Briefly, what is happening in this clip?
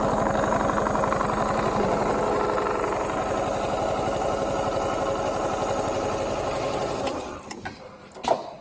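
Richpeace CNC sewing machine stitching through padded leather-like sheet.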